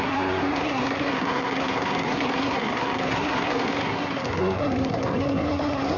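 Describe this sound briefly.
Push lawn mower's small engine running on isopropyl alcohol instead of gasoline, a steady engine hum.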